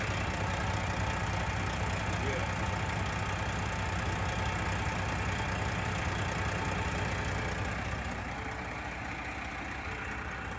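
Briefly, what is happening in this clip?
Semi truck's diesel engine idling steadily, heard up close from the open engine bay. It is running so that a coolant hose leak patched with black tape can be checked, and the patch is not holding.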